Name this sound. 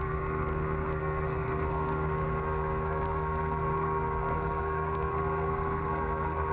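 outboard motor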